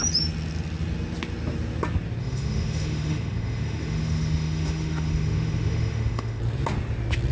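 Tennis balls struck with a racket on an outdoor court: two sharp strikes about five seconds apart, each with a fainter pop near it. A steady low engine-like hum runs underneath, and a bird chirps once near the start.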